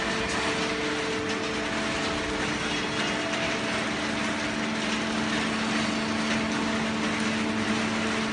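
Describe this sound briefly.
Horizontal hydraulic waste-paper baling press running.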